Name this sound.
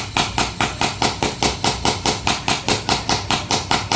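hammer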